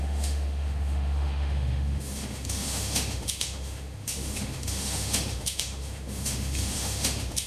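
Packing tape being peeled off a cardboard shipping box and its flaps pulled open: a run of sharp crackles, rips and cardboard scrapes that thickens from about two seconds in. Under it a low steady hum drops in level about one and a half seconds in.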